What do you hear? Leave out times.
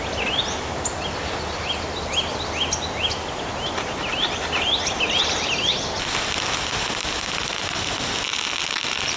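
Small birds chirping and singing in the background.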